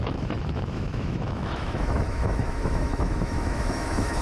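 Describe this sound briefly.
Wind rushing and buffeting the microphone in freefall.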